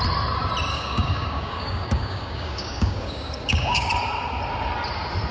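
A basketball bounced on a hardwood gym floor, a few sharp bounces about a second apart, with short high sneaker squeaks from players moving on the court. The gym is large and echoing.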